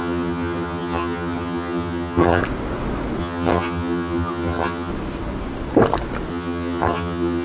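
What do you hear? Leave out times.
Close-miked eating sounds: chopsticks clicking and scraping on a wooden board while spicy instant noodles are slurped and chewed.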